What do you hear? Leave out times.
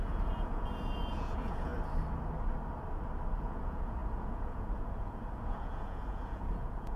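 Steady road and engine noise of a car cruising at freeway speed, picked up by a dashcam inside the cabin.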